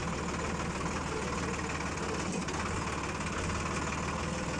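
A 42 HP farm tractor's diesel engine runs steadily close to the microphone as the tractor is driven, with one brief louder knock about halfway through.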